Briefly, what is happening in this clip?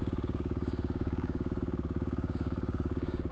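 Dirt bike engine running at low revs as the bike is picked slowly over boulders.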